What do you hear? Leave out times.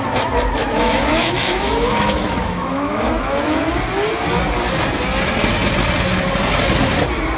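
Several BMW drift cars sliding in tandem, their engines revving up and down at high revs over the squeal of spinning tyres.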